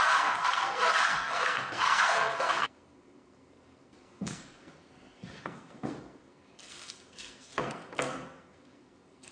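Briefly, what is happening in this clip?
Antique wooden plow plane cutting a groove along a board edge.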